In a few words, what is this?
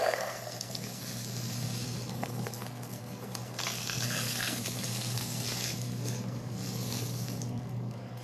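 pouring beans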